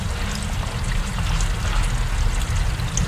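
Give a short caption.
Water steadily pouring and trickling into a small pond.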